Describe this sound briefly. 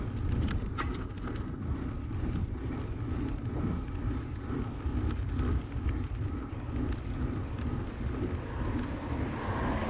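Steady low rumble of wind and tyre noise on a road bike's handlebar camera, with occasional sharp knocks from the rough road surface.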